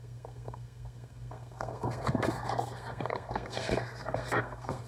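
Pages of a hardcover picture book being turned and handled: faint paper rustling and crinkling with light clicks, busier from about two seconds in.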